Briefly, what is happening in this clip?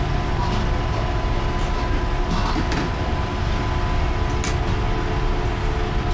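Steady low rumble of road traffic and vehicle engines with a constant mechanical hum, broken by scattered light clicks.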